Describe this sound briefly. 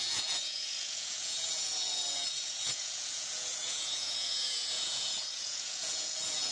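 Angle grinder with a tungsten-grit multipurpose disc running and cutting into a wooden board: a continuous high whine and grinding noise whose pitch falls several times as the disc bites into the wood, with a few sharp clicks.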